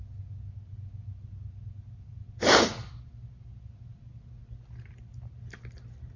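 One short, sharp burst of breath through the nose, like a sneeze, about two and a half seconds in, followed by a few faint clicks.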